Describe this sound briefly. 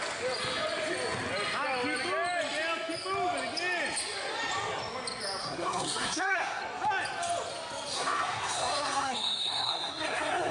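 Basketball game on a hardwood court in a large gym: the ball bouncing, sneakers squeaking and players and spectators calling out, all echoing in the hall.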